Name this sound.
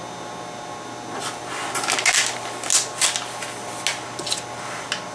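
icing bag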